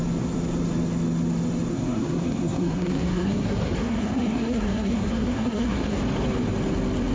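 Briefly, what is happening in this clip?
Scania N230UD OmniCity double-decker bus heard from the lower deck while it drives: its five-cylinder diesel engine runs steadily, the note rising and falling with the driving.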